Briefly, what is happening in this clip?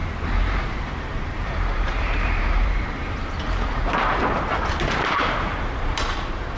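Street traffic: a steady low rumble of passing vehicles.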